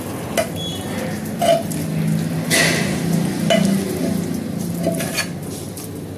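Steel pan and spatula clinking and scraping against a steel plate as crumbly, just-cooked kalakand mixture is tipped and scraped out of the pan. About five sharp clinks with a longer scrape near the middle, over a faint low hum.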